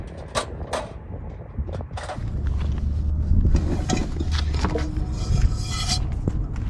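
Clicks as a portable camp stove's lid is opened, then rummaging and the clatter and clink of cookware as a frying pan is taken out, over a low steady hum.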